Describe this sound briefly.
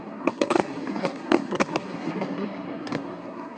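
Aerial fireworks display: a rapid, irregular run of sharp bangs and cracks from bursting shells over a steady rushing crackle.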